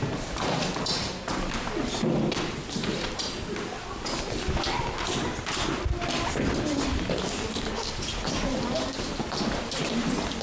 Ecole Ampère - Neudorf, Strasbourg, France - Inside the school
Recording of some childrin walking through the school.
November 2016